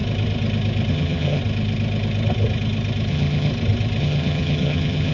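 Small inboard sailboat engine idling steadily with its gearbox unloaded, the propeller shaft disconnected, while it is checked for a clunking fault; no clunk stands out.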